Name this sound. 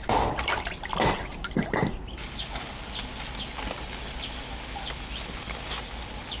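chopping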